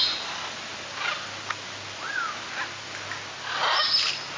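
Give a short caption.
Parrots giving scattered short calls.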